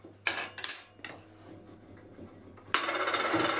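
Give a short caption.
Metal clinks and knocks as a table saw's blade is taken off: a wrench working the arbor nut, and the nut and flange set down on the steel saw table.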